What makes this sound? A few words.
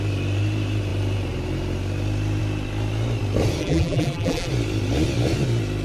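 motorcycle engine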